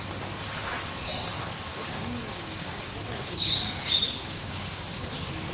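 High-pitched animal calls: shrill chirping trills and squeaks that slide downward, coming in several runs with short lulls between them.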